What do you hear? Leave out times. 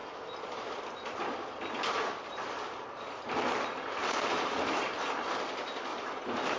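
Inside a Volvo Plaxton President double-decker bus on the move.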